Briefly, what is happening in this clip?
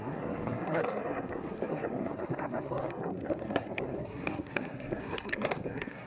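Cyclocross bike being ridden hard over rough ground: a continuous rattle and rush of tyres, frame and drivetrain, with scattered sharp clicks and knocks.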